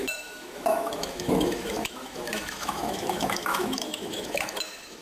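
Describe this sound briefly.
A fork beating raw egg with salt and pepper in a bowl, its tines clicking irregularly against the bowl.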